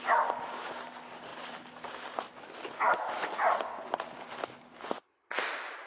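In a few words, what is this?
dog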